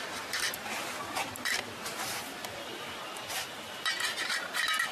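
Light metallic clinks and taps from hands working in stainless steel bowls while a fish chop is pressed into bread crumbs, a few scattered ones and then a quick cluster about four seconds in.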